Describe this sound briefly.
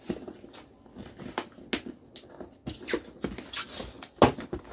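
A sheet of paper being handled and folded: irregular rustling and crinkling.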